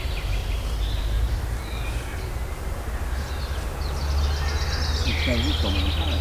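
Small songbirds chirping and trilling in the surrounding trees over a low wind rumble. The sound cuts off suddenly near the end.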